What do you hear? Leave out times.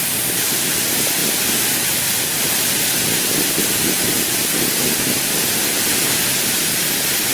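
Steady, loud hiss of a dog sled's runners sliding over snow while the Akita team pulls it.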